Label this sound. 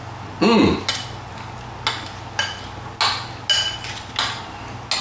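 spoon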